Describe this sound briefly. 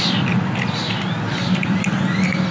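A cat eating dry kibble from a plate, with a few sharp crunches.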